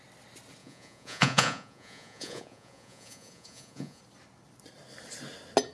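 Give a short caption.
Steel pieces of a cam bearing puller tool clinking and rattling against each other and the engine case as the tool is put together.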